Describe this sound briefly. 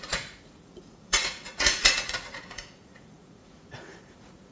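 Manual metal pasta machine clattering and rattling on the countertop as dough is worked through its cutter, in three spells of clatter.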